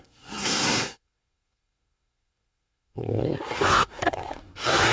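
Mountain lion giving rough, hissing growls: one short call, a two-second silence, then a run of several more, the loudest about four and five seconds in.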